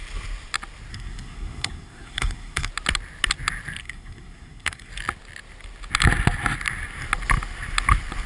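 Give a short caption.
Snowboard sliding and turning through deep powder, heard from a body-mounted GoPro: a rushing swish of snow with many sharp knocks and clatters.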